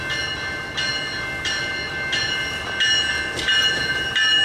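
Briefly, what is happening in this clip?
AMT push-pull commuter train of double-deck coaches passing close by, its wheels clicking over the rail joints in an even rhythm with a high, steady ringing from wheels and rails.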